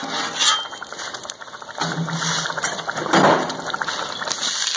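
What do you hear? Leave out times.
Cooked pasta frying in oil on a Blackstone flat-top griddle while it is stirred.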